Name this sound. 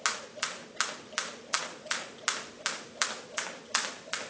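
jump rope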